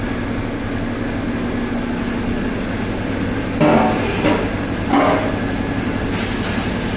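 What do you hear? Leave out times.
Steady mechanical hum of a hot-air rack oven running, with a few sharp metal clanks from the steel bake rack and its trays.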